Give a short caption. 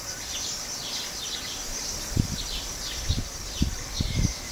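Outdoor garden ambience: many short, high chirps repeat steadily throughout.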